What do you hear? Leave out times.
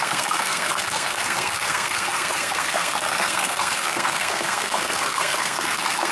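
Running water, a steady, even rush with no pauses or surges.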